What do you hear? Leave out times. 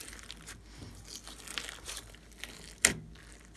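Hands pressing and kneading glossy slime loaded with foam beads, sequins and glitter: sticky crackling, popping and tearing sounds.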